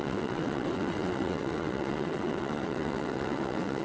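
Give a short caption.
R160A subway train pulling out of the station.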